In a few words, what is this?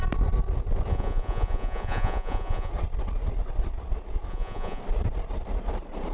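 train horn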